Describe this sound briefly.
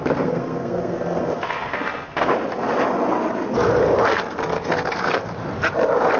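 Skateboard wheels rolling on pavement and concrete, broken again and again by sharp clacks of boards popping, landing and striking curbs.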